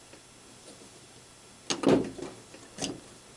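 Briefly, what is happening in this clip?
Metal parts of a 5-inch-gauge riding-trolley bogie and its brake rig being handled on a workbench: scattered clicks, clinks and knocks.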